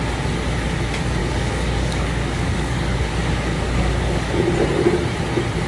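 Steady low background rumble and hum, like a running air conditioner or ventilation fan, with a few faint ticks.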